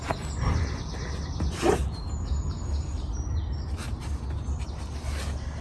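Garden ambience: small birds chirping and singing over a low steady hum, with a few short clicks and rustles, the loudest about one and a half seconds in.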